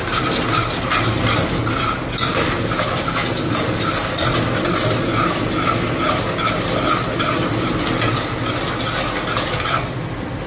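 A metal spoon stirring and scraping around the bottom of a stainless-steel pot, a dense run of scrapes, as sugar heats toward caramel on a portable gas stove. The stirring stops near the end.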